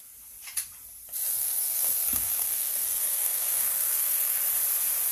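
Stock poured into a hot cast-iron camp oven over a seared pork roast, starting suddenly about one and a half seconds in as a loud, steady sizzling hiss as the liquid hits the hot metal and flashes to steam. A single light click comes just before.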